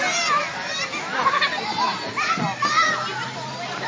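Many young children playing together: overlapping high-pitched shouts, squeals and chatter.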